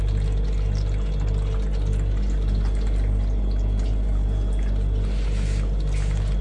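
Water running and trickling into a stainless-steel sink, over a steady low electrical hum.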